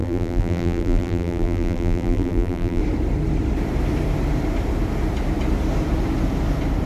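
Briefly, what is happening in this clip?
Steady low rumble of a large car ferry's engines and machinery under way, mixed with wind buffeting the microphone on the open deck.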